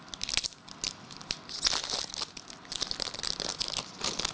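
Foil trading-card pack wrapper crinkling and crackling as it is handled, in irregular bursts, busiest about one and a half seconds in and again near the end.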